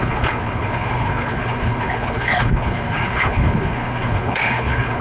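Scattered metal clinks and a couple of dull knocks as hand tools and a steel pipe are picked up and handled, over a low steady hum; one sharp clink about four and a half seconds in is the loudest.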